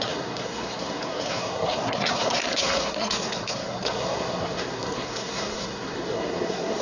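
Two dogs playing on a lawn: scuffling and dog noises, with a cluster of short sharp taps and clicks about two seconds in.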